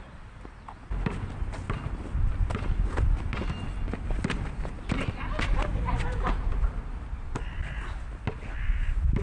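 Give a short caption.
Basketball bouncing on an outdoor hard court during one-on-one play: sharp, irregular dribble thuds with sneaker steps, and a few short calls from the players.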